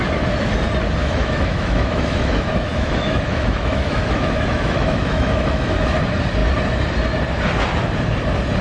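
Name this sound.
freight train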